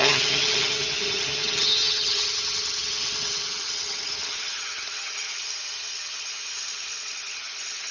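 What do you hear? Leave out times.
Belt sander running a 36-grit ceramic abrasive belt, first with a steady hum.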